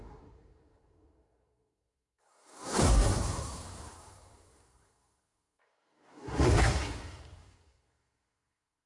Magic Whoosh ( Air, Fire, Earth )
fireball, flyby, game-sound, magic, magical, magician, rpg, spell, swoosh, whoosh, wizard